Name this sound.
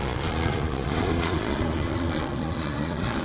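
jet airliner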